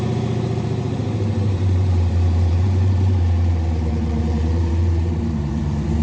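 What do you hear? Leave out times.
Turbocharged Ford small-block V8 starting for the first time on its new custom turbo kit.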